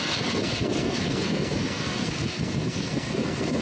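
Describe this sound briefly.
Jet airliners taxiing with their engines at idle, a steady whine and hiss.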